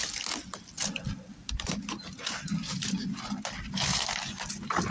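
Footsteps crunching through dry dead leaves and twigs, an irregular run of small crackles and snaps.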